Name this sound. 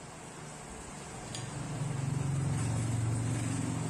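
vehicle engine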